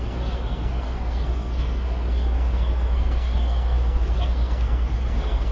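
Footsteps at an even walking pace, about two a second, over a steady low rumble of city street ambience.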